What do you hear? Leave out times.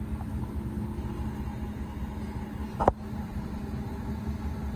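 LG ThinQ front-loading washer-dryer running a wash with a queen-size duvet in the drum: a steady low rumble and hum of the turning drum.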